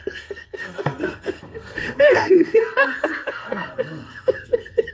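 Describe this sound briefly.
Someone laughing: a long run of short, repeated laughs with catches of breath between them.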